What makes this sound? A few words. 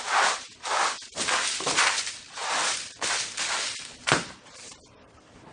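brushing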